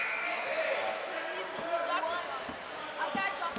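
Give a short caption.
Gym sounds at a basketball game: spectators' chatter and voices, with a basketball bouncing on the hardwood.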